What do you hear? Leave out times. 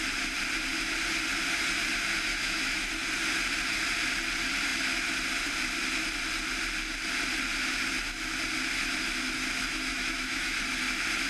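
Van's RV-7's 200 hp Lycoming IO-360-A1A four-cylinder engine and propeller running steadily in flight.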